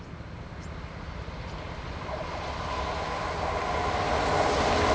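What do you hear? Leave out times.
Amtrak passenger train hauled by an electric locomotive passing through at speed.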